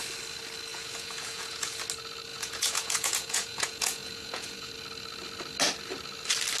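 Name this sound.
plastic containers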